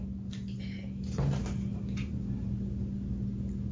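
A single sharp knock about a second in, with a few faint clicks around it and a steady low hum underneath.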